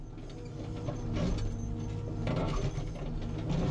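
Caterpillar 432F2 backhoe loader's four-cylinder diesel engine running steadily under hydraulic load, heard from inside the cab, as the backhoe bucket digs at soil and a large stone. Several louder scraping bursts come about one and a half seconds in, around two and a half seconds, and near the end.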